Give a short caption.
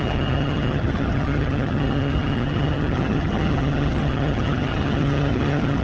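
Yamaha R15 V3 motorcycle riding at a steady speed: its 155 cc single-cylinder engine running under a steady rush of wind and road noise.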